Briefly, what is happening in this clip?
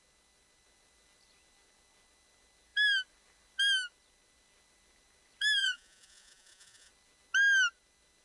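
Roe deer call blown to imitate a doe's peep during the rut, luring a roebuck.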